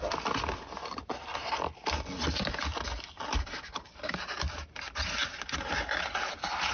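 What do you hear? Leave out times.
A small cardboard box being opened by hand: irregular scraping and rustling of the flaps and packaging, with scattered sharp clicks and a few louder knocks as the contents are pulled out.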